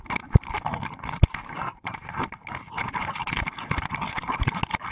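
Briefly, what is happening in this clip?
Camera-on-a-running-dog sound.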